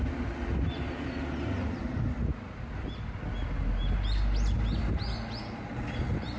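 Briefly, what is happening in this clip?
Small birds chirping in quick, repeated high calls over a low rumbling noise.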